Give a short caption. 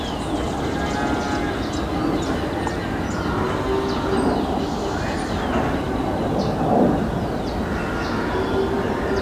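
Wetland birds calling: many short, high, falling chirps, with a few longer nasal calls over faint steady background noise.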